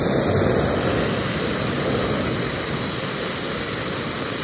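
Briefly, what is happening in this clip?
Aerosol insecticide can spraying in one long, steady hiss.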